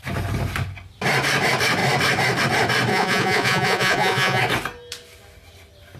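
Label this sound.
handsaw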